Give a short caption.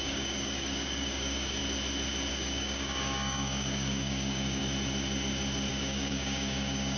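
Fadal CNC vertical mill milling a knurled aluminum motorcycle footpeg under flood coolant. Its spindle and cutter run with a steady high whine over the hiss of the coolant spray.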